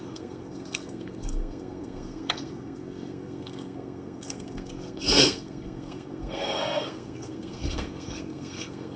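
A man chewing spicy chicken wings softly, with faint mouth clicks. About five seconds in comes a short voiced gasp with rising pitch, then a long breath blown out through the mouth: a reaction to the burn of Carolina Reaper hot sauce.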